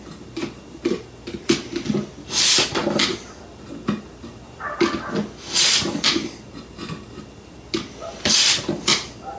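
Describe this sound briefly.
Plastic Eggstractor egg-peeler cup being pumped up and down on its base to push out a hard-boiled egg: irregular plastic clacks and short hissing bursts.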